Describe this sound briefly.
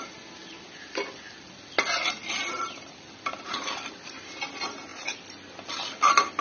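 Bitter gourd slices sizzling in hot oil in a metal kadhai. Over the sizzle, a perforated metal skimmer scrapes and clinks irregularly against the pan as the slices are lifted out.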